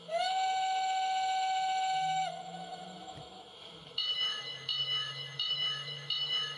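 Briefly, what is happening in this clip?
Lionel Lines 4-4-2 LionChief steam locomotive's RailSounds sound system.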